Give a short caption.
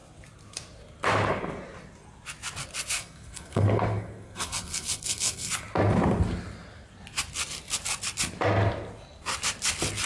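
Knife carving chunks off a firm raw green mango: runs of quick, crisp cutting strokes.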